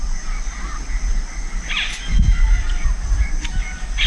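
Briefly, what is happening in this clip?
Riverside rainforest ambience: a steady high-pitched hum with short bird calls scattered through it, and a few low knocks.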